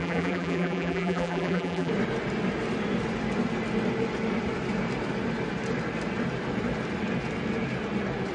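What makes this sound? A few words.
model train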